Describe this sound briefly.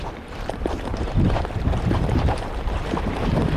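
Wind buffeting the microphone in gusts over the sea washing against the shore rocks.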